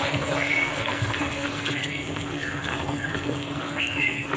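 Vegetable curry bubbling steadily in a clay pot on a gas burner, with a steady low hum underneath.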